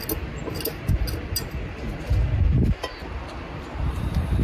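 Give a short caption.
Metal clinks and handling knocks as a screw-on backpacking stove is fitted to a gas canister and a metal pot is set on it.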